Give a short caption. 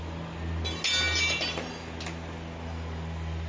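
Steel tire irons clinking and scraping against the steel rim of a tractor wheel as the tyre bead is levered over it.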